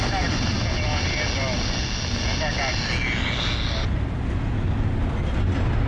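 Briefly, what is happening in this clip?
CSX double-stack container train rolling past, its wheels rumbling steadily over the rails.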